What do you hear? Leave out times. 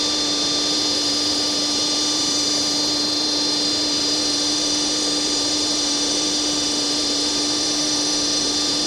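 Trumpf Trumatic 120 Rotation CNC punch press running without punching: a steady hum with a high whine over it and no strokes.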